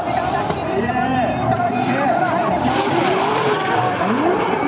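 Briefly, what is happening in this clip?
Two drift cars, a Nissan GT-R and a Mazda RX-7, running in tandem at high revs, their engine notes rising and falling as they slide. Their tyres squeal and skid throughout.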